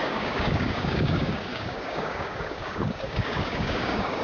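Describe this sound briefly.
Wind buffeting the microphone in uneven gusts over the steady rush of water along the hull of a Yamaha 25 MkII sailboat heeled under sail.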